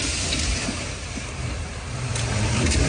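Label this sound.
diesel engine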